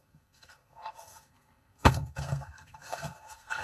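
A sharp plastic click about halfway through, followed by light scraping and clicking as a hollow plastic RC truck cab is handled and picked at by hand. The first half is nearly silent.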